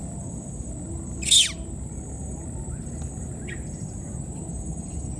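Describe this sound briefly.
Short shrill animal calls.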